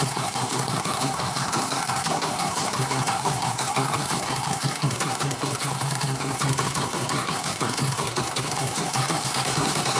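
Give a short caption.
CNY E900-series computerized embroidery machine stitching at speed: a fast, even needle rhythm under a motor whine that shifts pitch several times as the design runs. The needle is grazing the worn presser foot, which the repairer says makes the machine give off a noise.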